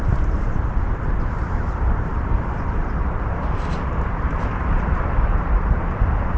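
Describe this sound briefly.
Wind rumbling on the microphone: a steady, low, fluttering noise with no distinct events.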